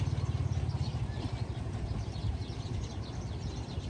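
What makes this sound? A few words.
motor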